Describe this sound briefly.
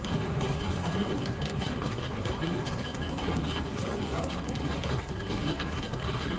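A tractor engine runs steadily under load, pulling an International Harvester 440 small square baler, with the mechanical clatter of the baler's pickup and plunger at work as it bales orchard grass.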